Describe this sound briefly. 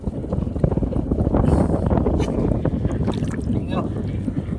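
Hand splashing and sloshing in shallow seawater, with steady wind rumbling on the microphone.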